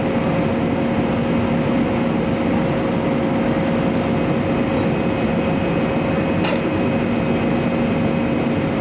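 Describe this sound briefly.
Cabin noise of an Airbus A319-111 climbing after take-off, heard from a seat over the wing: a steady rush of air with the drone of its CFM56 turbofan at climb power, carrying a few steady hum tones.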